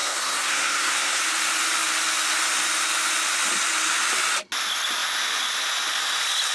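Electric drill with a twist bit boring through a plywood panel. It runs steadily for about five seconds, stops for a moment, then bores a second hole until it cuts off suddenly. These are starter holes to let a jigsaw blade into the cut.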